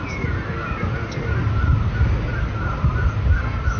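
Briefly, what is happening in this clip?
A bird calling over and over in a steady run of short, wavering notes, over a low rumble.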